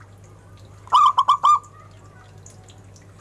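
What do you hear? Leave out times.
Zebra dove (perkutut) cooing.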